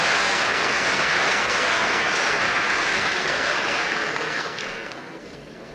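A large audience applauding, the clapping dying away near the end.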